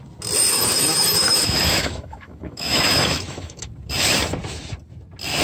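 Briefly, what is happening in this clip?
Sailboat mainsail being hoisted: the halyard is hauled in about six long pulls, each one a rushing run of rope through the mast blocks with a faint high whine, separated by short pauses.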